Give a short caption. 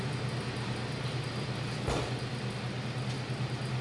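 Steady low machine hum.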